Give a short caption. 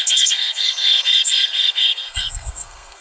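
Black-capped chickadee alarm calling.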